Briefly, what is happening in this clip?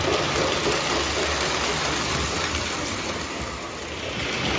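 An O-gauge model train, a 1997 Santa Fe Warhorse Hudson steam locomotive pulling passenger cars, running steadily around the track with a continuous rumble of wheels and motor.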